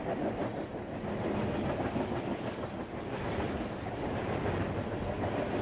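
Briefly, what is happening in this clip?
Norfolk Southern freight train rolling past close by.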